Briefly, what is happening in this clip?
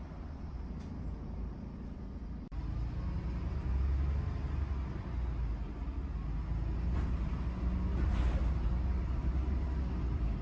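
Volvo B8RLE bus's rear-mounted six-cylinder diesel engine running, heard from inside the passenger saloon as a loud, steady low drone.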